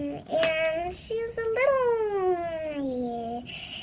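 A young girl's voice singing wordlessly: a few short notes, then one long note sliding steadily down in pitch for nearly two seconds.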